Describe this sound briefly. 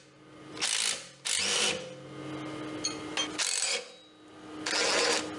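Cordless impact driver with a 14 mm socket hammering in about six short bursts, loosening rusty leaf-spring shackle bolts on a golf cart.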